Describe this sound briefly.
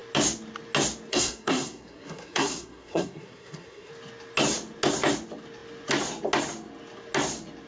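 A mortise chisel being struck to chop a slanted mortise into a round wooden stool seat: sharp knocks come in quick groups of two to four, with a short pause between groups.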